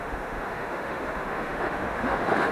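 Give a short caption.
Small sea waves breaking and washing over a rocky shoreline, the surf swelling and fading.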